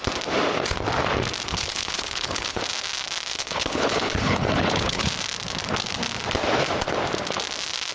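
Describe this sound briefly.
A 19-shot 500-gram consumer firework cake ('Heavy Metal') firing: shots launching one after another and bursting, with dense crackling that runs on without a break.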